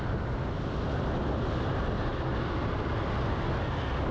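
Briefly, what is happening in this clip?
Steady road noise from riding a motor scooter through city traffic at about 30 km/h: a constant low rumble with other motorbikes and cars around.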